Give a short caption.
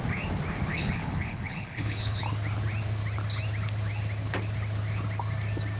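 Tropical wildlife sounds.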